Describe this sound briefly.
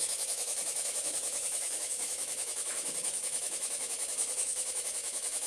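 Steady hiss of background noise with a faint even hum underneath.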